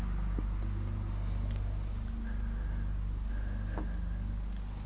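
Steady low drone of motorway traffic heard from inside the house, with a few faint clicks about half a second, one and a half seconds and four seconds in.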